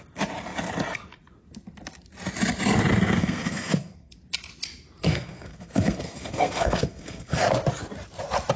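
Utility knife slitting the packing tape along the seam of a small cardboard box, one drawn-out cut of about a second and a half. After that the cardboard flaps are pulled open by hand, with several sharp knocks and crackles.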